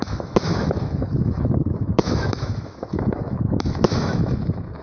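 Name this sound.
fireworks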